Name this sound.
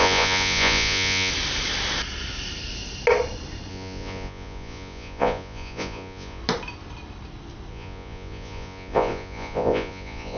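pouring liquid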